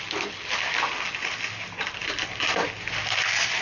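Hands unwrapping a candle from its packaging: irregular rustling and crinkling, with a few sharper crackles.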